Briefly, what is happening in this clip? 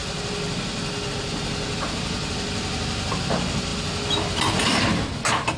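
Staley electric traction freight elevator car running, heard from inside the car as a steady hum with a faint steady tone.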